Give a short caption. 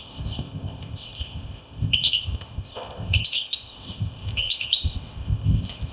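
Caged European goldfinch calling and singing.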